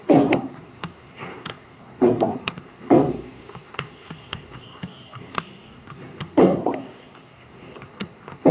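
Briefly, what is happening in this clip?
Irregular taps, knocks and short scrapes of a writing tool on a board as a diagram is drawn.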